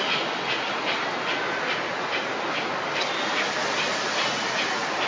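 A bird repeating a short, high chirp about two or three times a second, evenly spaced, over steady background noise.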